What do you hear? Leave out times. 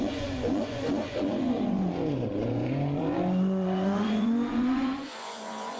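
Ford Escort Mk2 rally car's engine at full stage pace, revving hard, its note repeatedly climbing and dropping with gear changes.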